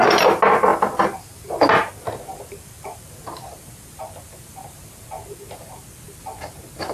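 Paper rustling and handling of a thin laser-cut steel locomotive frame plate, with one sharp clack about one and a half seconds in, then a string of faint light ticks about every half second as the points of a pair of dividers are set against the steel.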